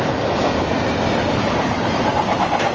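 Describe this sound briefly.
Double-stack container train's well cars rolling past at track side: a steady rumble of steel wheels on rail, with wheels clicking over the rails.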